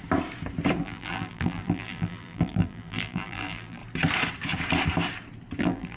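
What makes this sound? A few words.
food mixing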